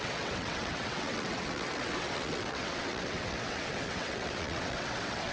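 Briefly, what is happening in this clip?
Small waves breaking and washing up on a sandy shore.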